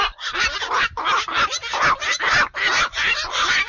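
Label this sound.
night heron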